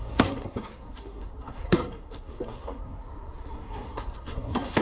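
Metal tongs and a ladle clacking against the stainless-steel pans of a hot dog cart while a hot dog is served and chili is scooped on. There are a few sharp clacks, the strongest near the start, at about two seconds and near the end, over a steady low hum.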